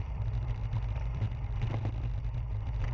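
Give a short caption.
Steady low rumble and rattle from a bicycle rolling over brick pavers, picked up through a handlebar-mounted GoPro Hero 4 in its housing, with frequent clicks and knocks as the wheels and mount jolt over the bricks.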